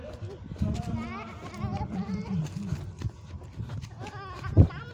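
People's voices: a lower voice in the first half, then high, wavering calls in the second half, typical of a small child vocalising. A single sharp thump about four and a half seconds in is the loudest sound.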